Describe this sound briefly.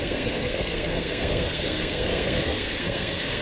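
Steady rushing noise of breaking ocean surf.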